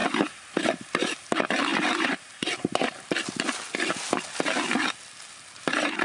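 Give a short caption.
Metal spatula scraping and stirring chopped garlic frying in oil in a steel wok, over a steady sizzle.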